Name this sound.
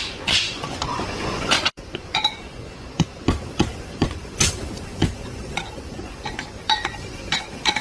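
hammer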